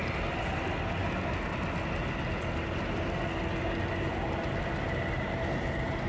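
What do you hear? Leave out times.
HO scale model freight train running on a layout's track, a steady rolling rumble with a faint steady hum.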